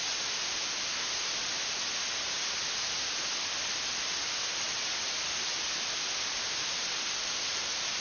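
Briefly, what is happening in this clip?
Loud, steady static hiss, brighter toward the top and unchanging, with nothing else in it: the sound of a dead or faulty audio feed.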